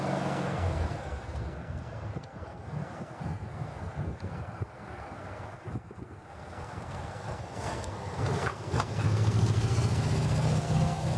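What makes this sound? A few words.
car engine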